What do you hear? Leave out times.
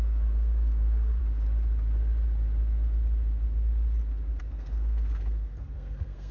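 A vehicle driving slowly over a rough, rutted dirt track, heard from inside the cab.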